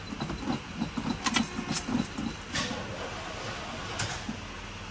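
Truck engine being cranked over by its starter with a slow, rhythmic chugging, about three to four pulses a second, without catching; the cranking stops about two and a half seconds in, with a few sharp clicks around it.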